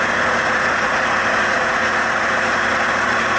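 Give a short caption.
Moped engine running steadily while riding along a road.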